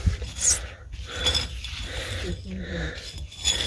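Gloved fingers scraping and rubbing gritty ash and soil off a half-buried glass wine bottle, an irregular soft rasping with a sharp knock at the very start.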